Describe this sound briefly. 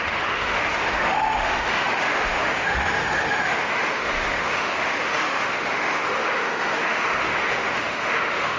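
Concert audience applauding steadily.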